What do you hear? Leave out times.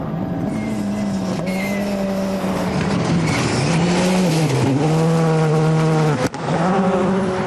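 Hyundai i20 N Rally1 rally car's turbocharged four-cylinder engine running hard at speed, its pitch dipping and rising several times, over a hiss of tyres on gravel.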